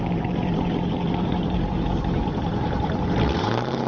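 Widebody Dodge Challenger's exhaust running at low revs as the car rolls away. About three and a half seconds in, the engine note drops lower and then rises briefly.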